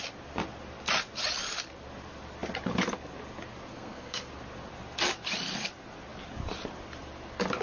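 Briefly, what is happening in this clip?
Cordless drill-driver running in repeated short bursts, its motor pitch rising and falling, as it backs out the screws of a Tanaka ECS 3300C chainsaw's recoil starter cover. Clicks and knocks of the plastic housing being handled fall between the bursts.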